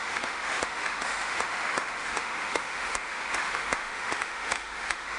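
Audience applauding, with a few sharp, distinct claps standing out from the steady patter. It thins out near the end.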